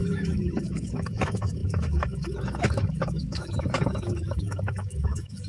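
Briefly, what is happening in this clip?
Irregular clicks and taps of a screwdriver and hard plastic parts as a washing machine's drain selector cam is fitted back into its housing, over a low steady rumble.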